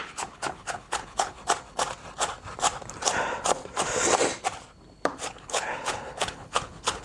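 Chef's knife chopping red onion roughly on a cutting board: a quick run of knife taps on the board, about four a second, with a short pause about four and a half seconds in.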